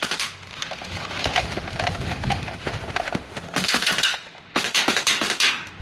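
Gas blowback airsoft rifle firing about five short, rapid bursts with brief pauses between them.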